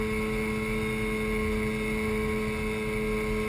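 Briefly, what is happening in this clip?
Outboard motor of an inflatable boat running at a steady cruising speed: an even drone that holds one pitch.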